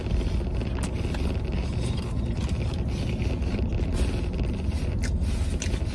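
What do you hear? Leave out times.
Eating sounds inside a truck cab: faint clicks and scrapes of a plastic fork in a paper fry tray and chewing, over a steady low cabin rumble.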